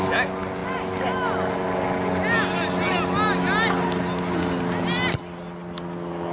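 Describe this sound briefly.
A steady engine-like drone holding one pitch throughout, with voices and shouts over it.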